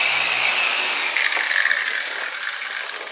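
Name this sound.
car polisher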